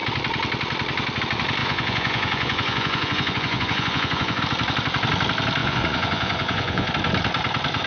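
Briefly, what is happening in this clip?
Engine of a Quick Capung Metal two-wheel hand tractor running steadily under load while it harrows a flooded rice paddy, with a fast, even knock from its firing.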